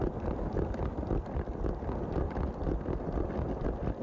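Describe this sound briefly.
LEGO train running on plastic LEGO track, heard from a camera riding on the train: a loud, steady rumble and rattle of plastic wheels over the rails and track joints, with a constant patter of small clicks.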